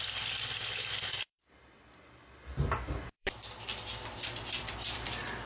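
Tap water running into a bathroom sink as dyed hair is rinsed, a steady hiss that cuts off about a second in. After that come only faint room sounds with a few soft knocks.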